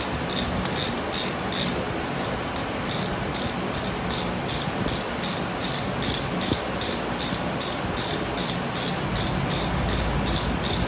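A cricket chirping steadily, about three short high chirps a second, with a brief pause early on. The chirping stops shortly before the end. A low rumble comes in under it near the end.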